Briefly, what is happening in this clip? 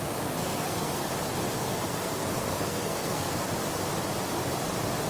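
Loud, steady rush of mountain-stream water.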